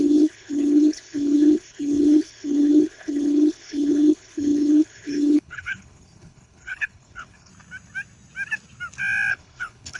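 Quail calling: a low hooting note repeated about twice a second, ending abruptly about five and a half seconds in. Short high chirps follow, with a louder call near the end, before the sound cuts off.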